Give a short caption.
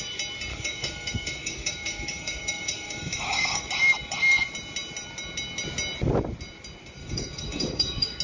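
Rail vehicle running along the track.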